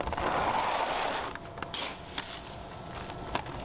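Roasted coffee beans poured from a metal scoop into a coffee bag, a rushing rattle of beans. It is loudest in the first second and a half, followed by a few sharp clicks and a quieter trickle.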